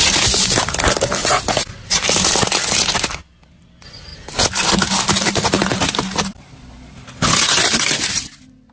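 A car tyre rolling over and crushing brittle plastic objects, first a tray of disposable lighters, with dense crackling and snapping. The crushing comes in three bursts separated by short quieter gaps.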